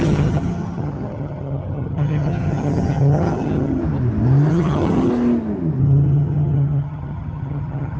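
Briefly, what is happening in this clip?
Several car engines revving hard and accelerating away.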